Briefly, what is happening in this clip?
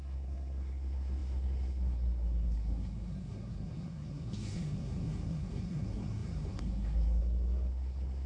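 2007 Orion VII 30-foot transit bus's diesel engine running under way, heard on board, its pitch rising and falling several times as the bus speeds up, shifts and slows.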